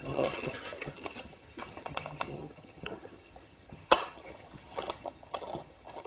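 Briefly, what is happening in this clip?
Screwdriver and small parts clicking and clattering against the plastic shell and the controller housing of a Gotway MTen3 electric unicycle being taken apart: irregular light clinks.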